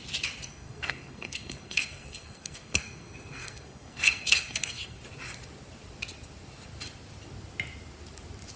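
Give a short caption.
Plastic spatula scraping pressed eyeshadow out of a compact and tapping against a glass dish.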